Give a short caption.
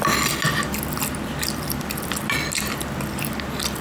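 A person chewing and biting food close to the microphone: irregular small wet clicks and crunches, with a steady low hum underneath.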